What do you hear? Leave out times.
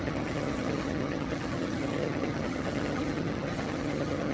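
WeenTek WK-702 DTF printer running, its print-head carriage shuttling back and forth across the PET film over a steady mechanical hum.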